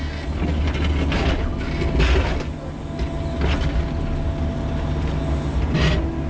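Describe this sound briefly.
Bobcat E45 mini excavator's diesel engine running steadily under load, with a whine that wavers as the boom and bucket work. Irregular clanks and scrapes of the steel bucket digging into rock and stone throughout.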